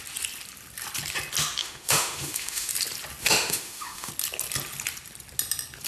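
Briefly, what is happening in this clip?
Hands squishing and kneading sticky glitter slime, with irregular crackles, pops and squelches.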